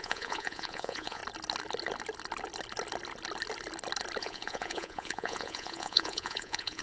Rijecina river, Rijeka, Ruhr Mill
Rijecina river in a Summer time. location: ex industrial mill complex Ruhr (19. century.)
3 June 2009, 15:00